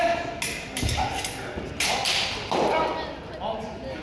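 Steel foil blades clashing in several sharp clicks over the first three seconds; the loudest comes near three seconds in, with a brief ring.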